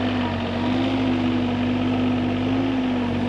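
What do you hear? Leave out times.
Bobcat E35 compact excavator's diesel engine running at a steady speed.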